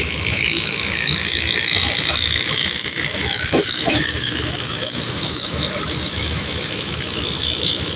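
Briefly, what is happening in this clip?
Moving passenger train heard from inside the coach: steady running noise with a high, harsh squeal and rattle.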